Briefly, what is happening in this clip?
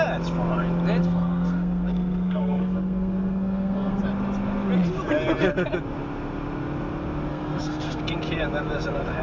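Citroën DS3's 1.6-litre petrol engine heard from inside the cabin under hard acceleration.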